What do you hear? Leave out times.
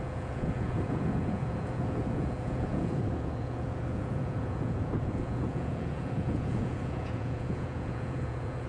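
Steady low drone of an engine running out of sight, with irregular low gusts of wind on the microphone.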